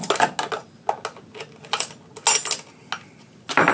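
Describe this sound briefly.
Irregular metal clicks and clinks of a T socket wrench working the lock nuts of a chainsaw's bar and chain cover, and of the nuts and tool being handled and set down.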